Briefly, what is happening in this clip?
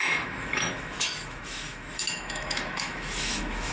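Spanner and steel parts clinking and scraping during work on a diesel fuel injector: a string of short, sharp metallic clicks.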